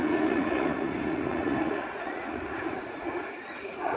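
Steady low drone of a distant engine, slowly fading away under outdoor ambience.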